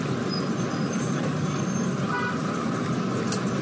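Street traffic ambience: a steady low rumble of passing cars, with one short, faint car-horn toot about two and a half seconds in.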